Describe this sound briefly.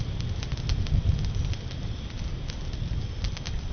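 A soft steady hiss of outdoor ambience with a thin, steady high tone.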